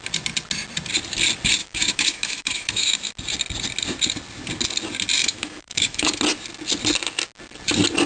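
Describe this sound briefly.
Small metal parts clinking and scraping in irregular taps: brass nuts and washers being worked off the water heater element's threaded terminal studs and set down, with a socket wrench.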